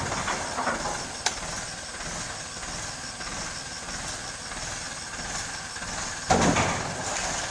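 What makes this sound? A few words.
tractor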